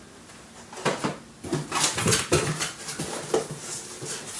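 A cardboard subscription box and a boxed vinyl figure being handled, with short whine-like vocal sounds coming and going.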